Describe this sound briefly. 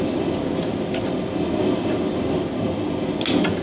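Scattered light clicks and snaps of pliers and plastic wire connectors being handled while the bandsaw's speed-control and trigger wiring is taken apart, over a steady low hum.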